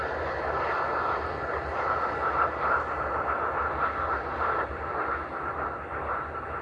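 Airbus A320-family airliner's twin jet engines running at low taxi power: a steady high whine over a hiss and a low rumble.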